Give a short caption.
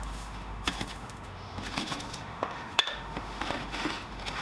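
Plastic sheeting crinkling and rustling as it is handled and pulled off a freshly cast aircrete surface.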